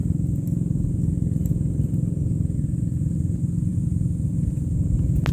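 Steady low rumble of wind buffeting a phone microphone. A single sharp tap comes near the end, a footstep on the concrete steps.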